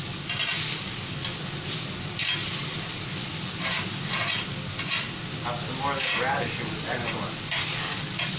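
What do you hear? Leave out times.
Slices of beef sizzling on a tabletop Korean barbecue grill in a steady hiss, with short sharp clicks of metal tongs against the grill as the meat is turned.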